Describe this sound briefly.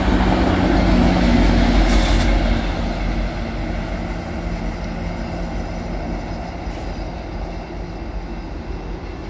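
GO Transit bilevel push-pull train passing at speed, its wheels clattering over the rails.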